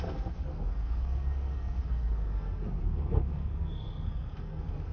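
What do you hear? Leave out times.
Car engine and road noise heard from inside the cabin of a car driving slowly through town traffic: a steady low rumble.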